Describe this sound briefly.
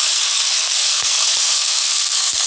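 Shredded cabbage sizzling in hot oil in a kadai, a loud, steady frying hiss.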